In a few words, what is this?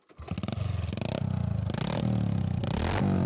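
motorcycle engine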